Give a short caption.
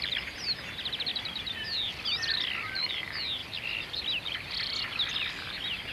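Dawn chorus: many birds singing at once in a dense, continuous tangle of short chirps and whistles.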